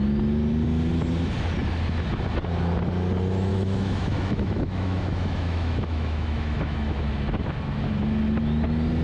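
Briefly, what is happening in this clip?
Twin-turbocharged Nissan 350Z's 3.5-litre V6 engine under way, its pitch rising and falling again and again as it accelerates and eases off, over steady road and wind noise.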